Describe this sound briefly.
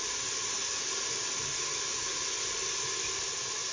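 Pumpkin, onion and carrot frying in a lidded frying pan on a gas stove: a steady sizzling hiss.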